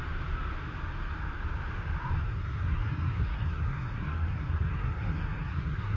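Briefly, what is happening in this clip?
Wind rushing over the microphone of a camera on a paraglider in flight: a steady, heavy rumble, with a few faint wavering whistles at times.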